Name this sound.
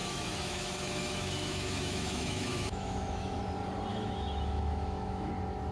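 washing equipment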